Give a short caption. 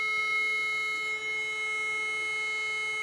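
Homemade flat spiral 'pancake' coil, driven by an amplifier, buzzing a steady tone with higher overtones as it vibrates.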